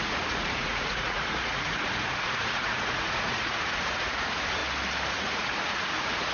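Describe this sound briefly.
Steady rush of a shallow river running over rocks and small rapids.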